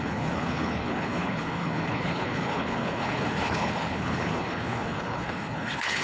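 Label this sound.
baseball bat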